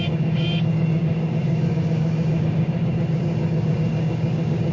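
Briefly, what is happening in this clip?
Combine harvester running steadily, heard from inside the cab, with a constant low hum while its unloading auger empties the grain tank of wheat.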